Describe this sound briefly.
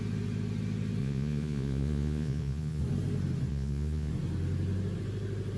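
Turbocharged K20 four-cylinder engine in a Honda Civic EK running at low revs while the car is driven slowly out and manoeuvred. The pitch shifts a few times with light throttle.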